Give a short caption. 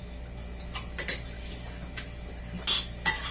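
Cutlery and dishes clinking during a meal: spoons and forks tapping and scraping on plates at irregular moments.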